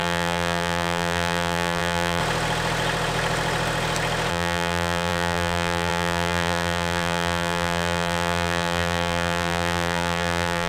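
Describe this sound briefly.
Massey Ferguson compact tractor's diesel engine running steadily.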